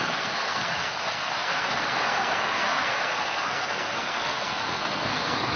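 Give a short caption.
Steady outdoor wash of wind and shallow seawater at the shoreline, with no distinct events.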